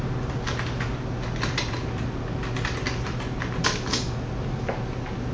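Irregular, scattered clicks of keys on a computer keyboard, a few at a time, over a steady low hum.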